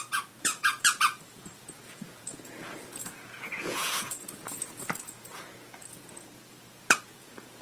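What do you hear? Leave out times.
Squeaker in a plush dog toy squeaked in several quick runs of short, high squeaks as a small dog bites and squeezes it, with soft rustling of the plush between runs.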